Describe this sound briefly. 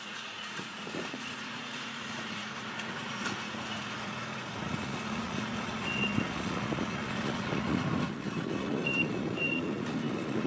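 Engine of a rail-mounted tie-plate machine running as it works along the track.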